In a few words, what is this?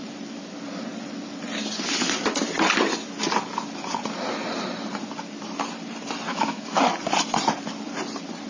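paper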